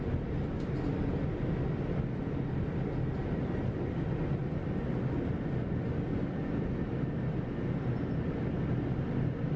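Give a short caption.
Steady engine hum and road rumble inside a moving Kyoto City Bus.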